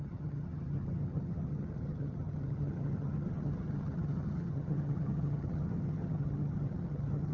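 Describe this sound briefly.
Heavy wind noise on a helmet microphone without a wind filter, from a motorcycle riding at speed.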